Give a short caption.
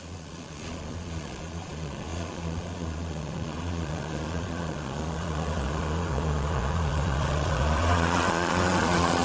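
Land Rover Defender driving through a flooded, muddy bog hole.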